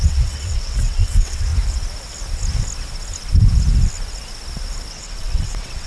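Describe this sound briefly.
Insects trilling steadily in a high, finely pulsing buzz over grassland.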